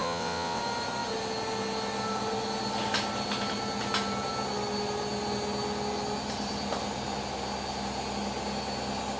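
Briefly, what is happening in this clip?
Bosch Logixx 6 front-loading washing machine spinning: a steady motor drone with a faint high whine that rises slowly in pitch as the drum speeds up.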